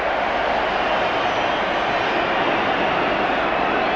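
Large football stadium crowd roaring and cheering steadily in celebration of a goal.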